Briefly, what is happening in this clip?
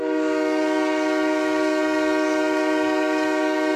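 Ice hockey goal horn of HC Fribourg-Gottéron.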